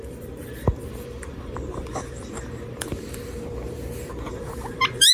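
Indian ringneck parakeet giving a short, sharp rising chirp near the end, just after a brief lower note. Before it, faint scratching and a few light clicks.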